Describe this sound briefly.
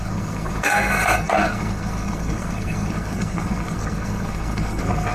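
A metal ladle stirring thick chickpea curry in a pan, with soft scraping and a few sharp knocks of the ladle against the pan, over a steady low hum.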